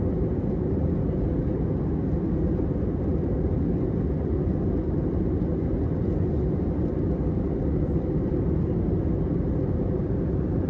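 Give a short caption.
Steady low drone of a jet airliner's engines and airflow, heard inside the passenger cabin in flight.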